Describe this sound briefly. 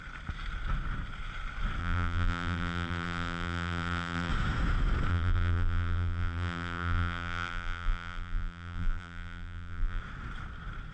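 Wind rushing over a chest-mounted GoPro as a skier glides down a groomed slope, with the skis sliding over the snow.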